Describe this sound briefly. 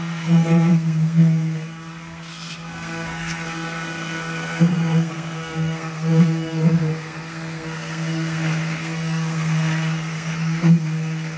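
Cordless random orbital sander running steadily, its pad sanding rust off the metal base of an old wheel balancer: a constant motor hum with a grinding hiss, surging louder briefly several times.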